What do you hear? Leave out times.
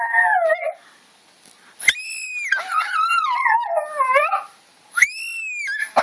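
Small dog howling: five long howls with short pauses between, each starting on a high note and sliding down with a wavering pitch.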